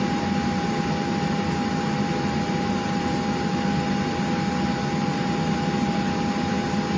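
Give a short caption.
Boeing 737-700 cabin noise on the ground: a steady engine and air-conditioning hum with two constant whining tones over it.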